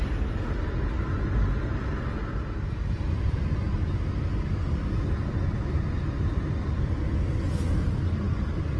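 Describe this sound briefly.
Steady road noise heard from inside a moving car's cabin on a highway: a continuous low rumble of engine and tyres.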